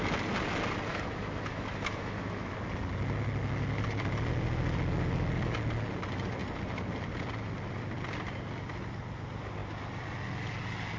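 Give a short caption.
Car driving along a road, heard from inside the car.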